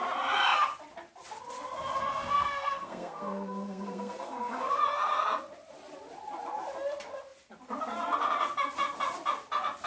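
A flock of domestic chickens clucking and calling, several birds at once. A quicker run of repeated clucks comes in the last few seconds.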